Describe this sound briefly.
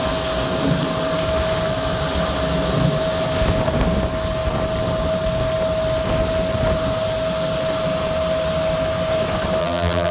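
Pilot boat under way at speed alongside a cruise ship: a steady engine drone with a constant high whine over it, and water rushing and churning between the two hulls.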